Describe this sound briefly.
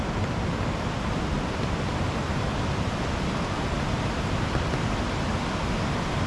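Steady rainfall, a dense even hiss.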